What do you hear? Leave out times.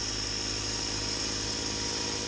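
Kubota B2601 compact tractor's three-cylinder diesel engine running steadily under load.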